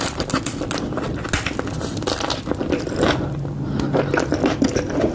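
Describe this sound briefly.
Close-miked chewing of a spring roll, with many small crisp crunches and wet mouth sounds.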